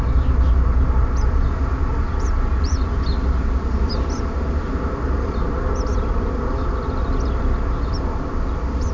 Chania 731 00, Crete, birds nest in wall
there are several holes with birds nests in a concrete wall of a tunnel...